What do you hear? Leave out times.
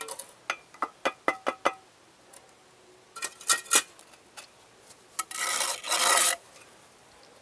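Steel brick trowel tapping and scraping on bricks and mortar: clusters of quick, ringing metallic taps, with rasping scrapes in between.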